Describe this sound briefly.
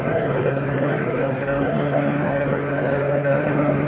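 ATV engine running steadily as the quad rides along a rough gravel trail, a constant drone that holds the same pitch throughout.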